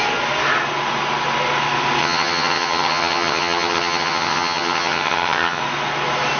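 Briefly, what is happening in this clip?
CNC lathe running while a threading tool cuts a 2.0 mm pitch external thread on a hydraulic-cylinder guide bushing, with coolant spraying. The thread is cut in repeated passes.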